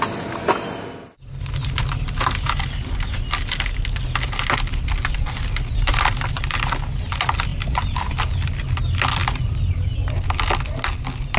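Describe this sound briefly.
Hands crushing and crumbling dry sand-cement blocks: a dense run of gritty crackles and crunches with occasional sharper cracks, over a steady low rumble.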